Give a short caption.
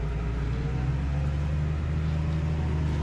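Case Puma 155 tractor's six-cylinder diesel engine pulling a seedbed cultivator through the soil.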